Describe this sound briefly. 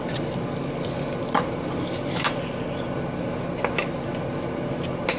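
Crafting sounds at a tabletop as tulle and scissors are handled: about eight short, sharp clicks, several of them in close pairs.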